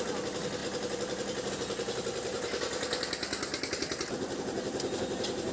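An engine running steadily with a rapid, even pulsing beat, with people's voices in the background.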